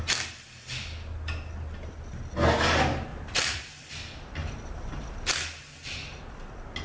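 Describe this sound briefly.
Metal parts of an automatic transmission being handled during teardown: about a dozen sharp clanks and knocks as pieces are lifted out and set down, with scraping and sliding between them.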